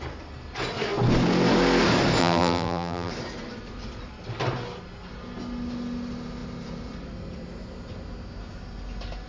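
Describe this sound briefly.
Automatic hydraulic cement brick-making machine running.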